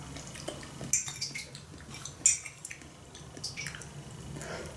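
Eating at a table: a metal fork clinks and scrapes on ceramic plates several times, the loudest clink about two and a half seconds in, with chewing between.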